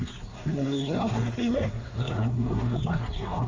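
Chickens clucking repeatedly in short arching calls, mixed with people's voices.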